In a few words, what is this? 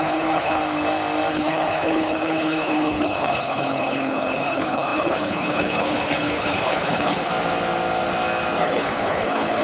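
truck engine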